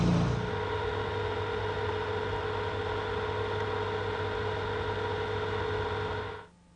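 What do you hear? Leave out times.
Street traffic: a steady wash of road noise with low engine rumble from passing cars.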